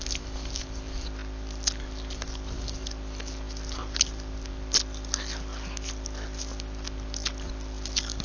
Sound effects > Animals
Created by Audacity. Enjoy!